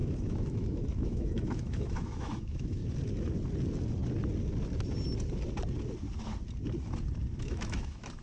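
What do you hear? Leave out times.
Mountain bike descending rough singletrack: a steady rumble of wind on the microphone, with the rattle and knocks of the bike and its tyres over rocks and roots.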